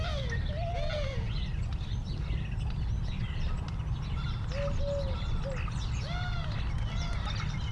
Luttons, UK - starling calls soundscape ...
starling calls soundscape ... purple panda lavaliers clipped to sandwich box to olympus ls 14 ... crow ... collared dove ... house sparrow ... blackbird ... dunnock ... robin ... wren ... blue tit ... jackdaw ... recorded close to bird feeders ... background noise ...
Helperthorpe, Malton, UK, 26 December 2019